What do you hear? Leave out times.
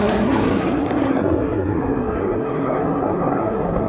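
F-22 Raptor's twin Pratt & Whitney F119 turbofans in afterburner, a loud continuous jet noise.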